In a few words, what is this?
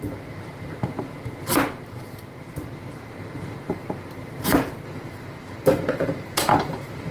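knife chopping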